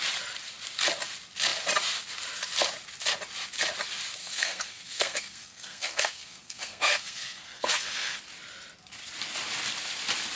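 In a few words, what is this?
plants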